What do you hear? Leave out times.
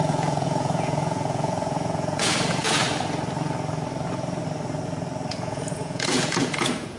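A motor vehicle engine drones steadily and slowly fades away. Over it come sharp clicks.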